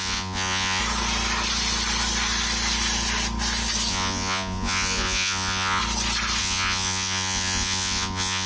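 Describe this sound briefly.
Aerosol brake cleaner hissing steadily out of the can's red straw as it is sprayed over a drum brake's wheel cylinder, shoes and backing plate, with a few very brief breaks in the spray.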